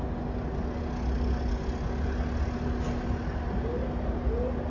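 Steady low rumble of a stationary diesel-hauled passenger train idling at the platform, with a constant hum over it. Two short rising squeaks come about four seconds in.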